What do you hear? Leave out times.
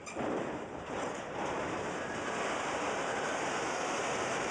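Freight train boxcars and autorack cars rolling past, their wheels clattering over the rail joints.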